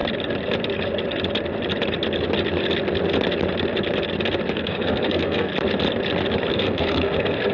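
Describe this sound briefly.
A buggy's engine running loud and steady during a ride.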